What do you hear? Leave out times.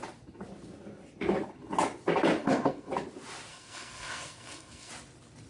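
Plastic toy garbage truck being tipped to dump cut-paper scraps onto a pile.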